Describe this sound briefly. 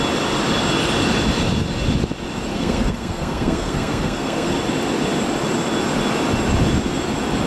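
Aircraft engines running steadily: a continuous rumbling noise with thin, high, steady whining tones over it.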